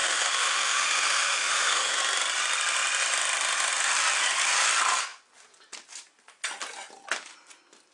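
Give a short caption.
Drill spinning a socket-reaming cutter down into an ABS fitting, shaving out glued-in PVC pipe.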